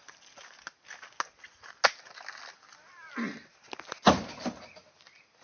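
Oil palm fresh fruit bunches being loaded into a small truck's bed: a series of knocks and thuds, the heaviest a deep thud a little over four seconds in as a bunch is thrown up into the truck.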